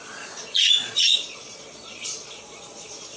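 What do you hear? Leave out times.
Pet budgies (budgerigars) chirping and squawking.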